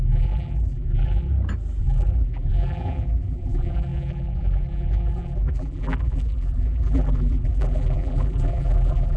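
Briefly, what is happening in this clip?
A 4x4 driving over a rough dirt track, heard from inside the cab: a steady low rumble of engine and tyres, with scattered knocks and clatter from the bumps.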